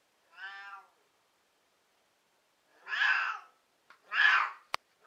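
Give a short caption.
Siamese cat shrieking.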